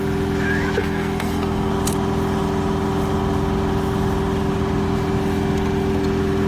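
Steady mechanical hum made of several held tones over a low rumble, with a few faint clicks about one and two seconds in.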